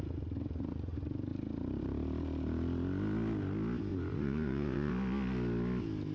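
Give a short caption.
Sport quad engine running hard on a dirt trail.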